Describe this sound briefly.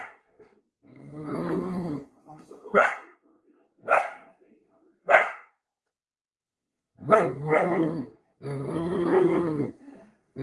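A series of recorded dogs barking, played one clip after another.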